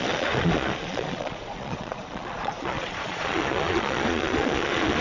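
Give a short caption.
Small waves lapping and gurgling against a rocky shoreline, a continuous uneven watery wash.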